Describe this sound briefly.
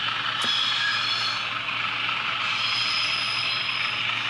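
Sound decoder in an N gauge Graham Farish Class 37 model locomotive playing its diesel engine sound through a small speaker as the model runs along the track.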